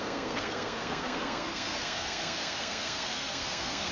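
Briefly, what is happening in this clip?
River rapids rushing over boulders: a steady, even rush of water.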